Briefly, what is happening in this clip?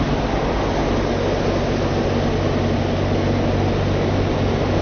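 A B-17 bomber's four Wright R-1820 Cyclone radial engines running steadily in flight, heard from inside the aircraft as a loud, even low hum with a constant rush of air noise.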